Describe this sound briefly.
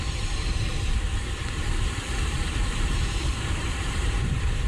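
Steady wind rumble on the camera microphone and tyre-on-road noise from a road bicycle ridden at speed.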